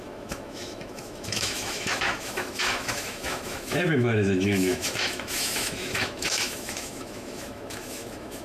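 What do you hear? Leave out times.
Trading cards and card packs being handled: scattered rustles, slides and sharp clicks.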